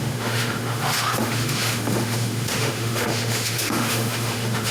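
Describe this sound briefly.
Grizzly cub and goldendoodle wrestling on a tile floor: scuffling, with claws clicking and scraping on the tiles.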